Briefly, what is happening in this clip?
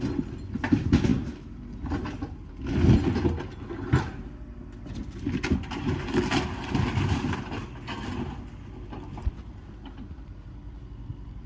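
Excavator's diesel engine running steadily while its grapple works a demolition pile.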